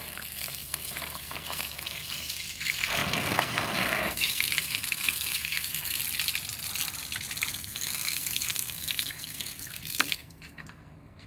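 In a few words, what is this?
garden hose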